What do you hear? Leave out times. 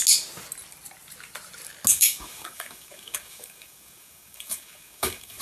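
A dog's paws scratching and tapping at a cardboard box in separate short bouts, with quiet between them.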